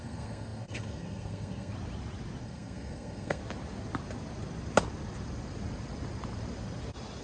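A few sharp knocks of a tennis ball being hit and bouncing on a court, the loudest a single crack about five seconds in, over a steady low background hum.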